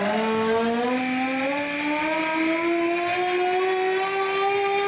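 Ice rink's horn sounding, a siren-like tone that climbs in pitch over its first couple of seconds and then holds steady and loud, signalling the end of the game.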